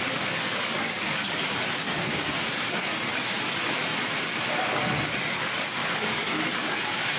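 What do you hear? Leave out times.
Drip-coffee sachet packaging machine running.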